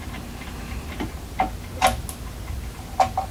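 A handful of light, irregular metallic clicks and taps, the sharpest about two seconds in: small screws and metal parts knocking as a steel bearing block is bolted onto the CNC router's frame.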